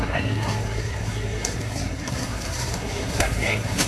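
Steady low background rumble, with people's voices at the start and again near the end, and a single short click about three and a half seconds in.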